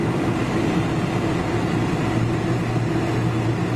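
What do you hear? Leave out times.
Cabin noise over the wing of a Boeing 747-400 on final approach and onto the runway: a steady engine drone with rushing air.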